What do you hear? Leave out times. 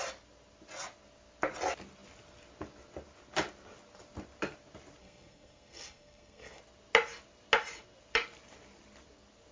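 Close-miked eating sounds.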